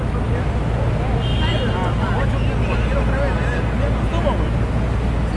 Midtown, New York, NY, USA - In front of the apple store
Saturday afternoon
sitting in front of the Apple store besides the fountain
tourists talking